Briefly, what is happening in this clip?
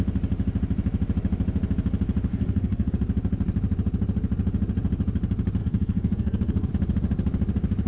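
ATV (quad bike) engine running steadily at low revs, close to the microphone, with an even rapid pulse and no revving.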